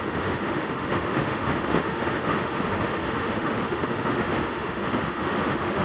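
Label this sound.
motorcycle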